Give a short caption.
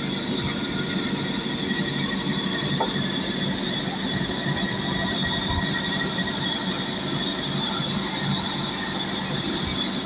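Band sawmill running: a steady hum from the belt-driven electric drive under a continuous high squeal.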